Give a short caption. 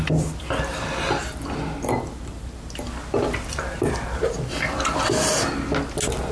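Close-up eating sounds: chewing of slices of boiled octopus.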